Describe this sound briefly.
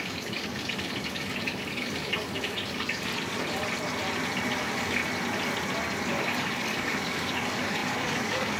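Hot oil sizzling and crackling faintly in a large aluminium cooking pot.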